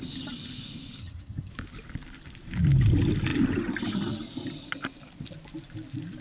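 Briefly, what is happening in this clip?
A diver's breathing heard underwater.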